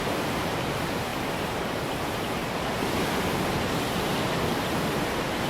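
Steady, even rush of ocean surf.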